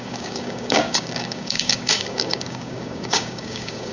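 Parts of a disassembled Casio fx-300MS calculator being handled: a scatter of sharp plastic clicks and taps, the loudest about a second in and another a little before the end.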